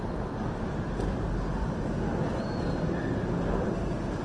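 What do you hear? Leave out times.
Passing boats running through choppy water: a steady low drone of motors mixed with water wash, with wind buffeting the microphone.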